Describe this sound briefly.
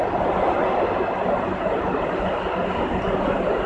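CAF FE-07 steel-wheeled metro train running on the rails, heard from the driver's cab.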